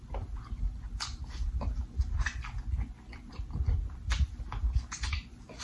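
Close-miked eating sounds: biting into a sauce-coated corn on the cob, chewing and lip smacking, heard as a string of irregular crisp clicks and crackles.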